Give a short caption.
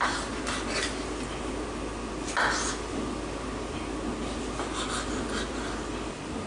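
Irregular knife taps on a wooden cutting board as Campari tomatoes are sliced, mixed with light clinks of dishes and utensils.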